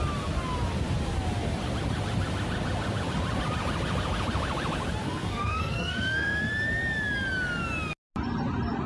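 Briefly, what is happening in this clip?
Emergency vehicle siren over the steady rush of floodwater.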